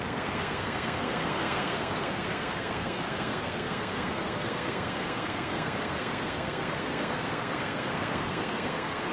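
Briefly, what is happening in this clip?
Steady rushing roar of a waterfall, an even wash of noise that does not change in level.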